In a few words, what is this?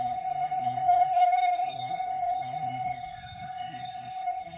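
siren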